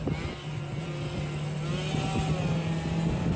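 Tuned Yamaha BW's two-stroke scooter engine running on the road at a steady throttle, its note holding steady.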